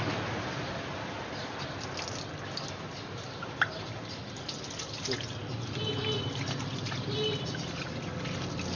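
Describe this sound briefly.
Water from a hose running and splashing onto a monkey's fur and into a plastic basin as it is washed.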